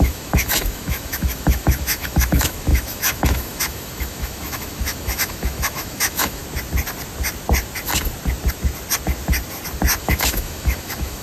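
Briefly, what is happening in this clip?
Pen writing on paper close to the microphone: quick, irregular scratching strokes and small taps as characters are written.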